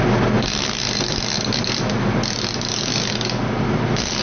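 Ratcheting combination spanner being worked back and forth, its fine-toothed ratchet giving rapid, closely spaced clicks in three runs.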